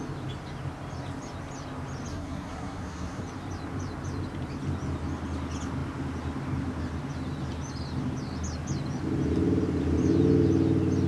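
Birds chirping in short, quick calls over a steady low engine-like hum, which grows louder about nine and a half seconds in.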